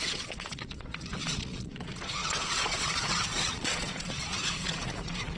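Rounded beach pebbles clinking and crunching against one another in a dense, irregular clatter, with one sharper knock about three and a half seconds in.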